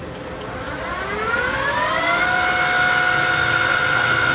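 Milltronics ML 17/40 lathe's variable-speed spindle drive speeding up: a whine that starts about a second in, rises in pitch and loudness for about a second and a half, then holds at a steady pitch.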